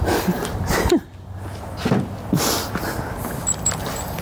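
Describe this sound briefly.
Scattered clicks and knocks of hand tools being handled on the truck's underside, with a few brief vocal sounds.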